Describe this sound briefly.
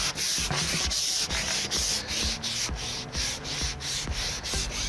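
Loud, close scratchy rubbing in a rapid, uneven run of short strokes.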